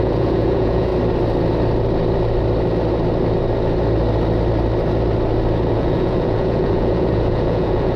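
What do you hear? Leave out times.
Four-cylinder turbo-diesel engine of a John Deere tractor running steadily under load as it pulls a cultivator through the field, a constant drone at an even pitch with no change in revs.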